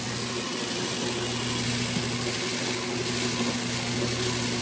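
CatGenie self-washing litter box running its cleaning cycle: a steady motor hum as the bowl turns under the rake arm, which combs through the washable granules.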